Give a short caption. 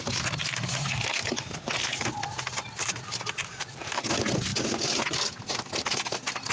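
Irregular rustling, crackling and clicking handling noise, from a hand brushing and tapping plastic water pipes close to the microphone.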